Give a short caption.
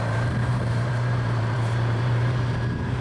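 Diesel engine of a tractor-trailer running at low speed as it drives past and turns.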